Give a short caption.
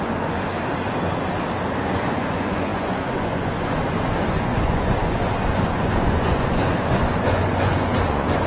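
Double-stack intermodal freight train's well cars rolling past at close range: a steady rumble of steel wheels on rail that slowly grows louder.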